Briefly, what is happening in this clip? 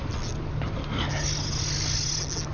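A boat's engine runs steadily under light mechanical clicking.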